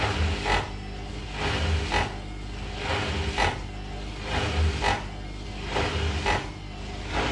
Waschmaschine-Rhytmus
Recording a washing machine in the wash cycle
drain, flow, water